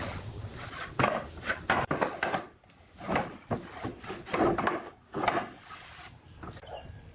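Pine boards being laid out side by side on a workbench: a run of irregular hollow wooden knocks and clacks as the boards strike one another, with scraping slides as they are pushed into place, thinning out near the end.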